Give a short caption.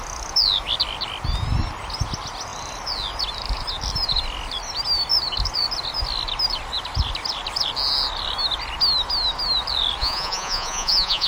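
Eurasian skylark singing: an unbroken stream of rapid, varied high warbling notes with fast trills mixed in, over irregular low rumbles.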